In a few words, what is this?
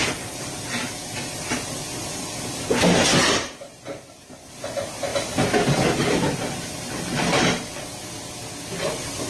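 kitchen handling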